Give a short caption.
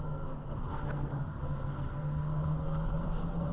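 Irizar i2e battery-electric city bus standing still, humming steadily with a faint high whine.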